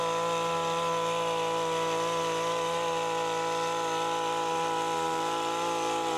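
Petrol hedge trimmer's small engine running at a steady high speed, its pitch holding level throughout.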